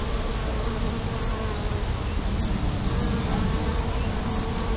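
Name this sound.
cricket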